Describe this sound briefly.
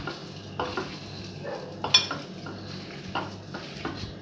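Boiled potatoes being mashed by hand with spices in a glass bowl: soft squishing with irregular light clicks and knocks of the glass bowl.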